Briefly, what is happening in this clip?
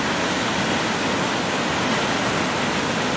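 Ocean surf.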